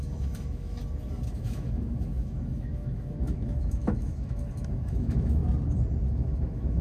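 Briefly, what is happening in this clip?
Cabin rumble of an LNER Azuma passenger train running into a station and slowing, with scattered clicks from the wheels over rail joints and points.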